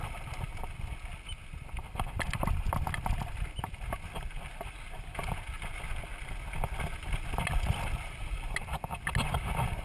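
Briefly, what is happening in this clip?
Downhill mountain bike running fast down a dry dirt trail: a steady rumble of wind on the microphone and tyres on dirt, broken by frequent sharp clatters and knocks from the bike over bumps and rocks.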